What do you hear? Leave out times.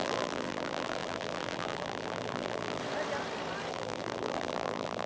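Engines of several small stock cars running together on a dirt track, a dense mix of overlapping engine notes rising and falling as the cars accelerate and slow through the turns.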